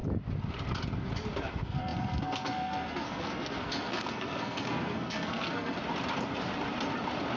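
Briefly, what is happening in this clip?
Stainless steel double mesh belt conveyor of a continuous deep fryer running, a steady mechanical clatter with many irregular metallic clicks.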